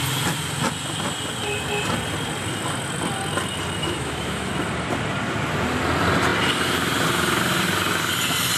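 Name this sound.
paint scraper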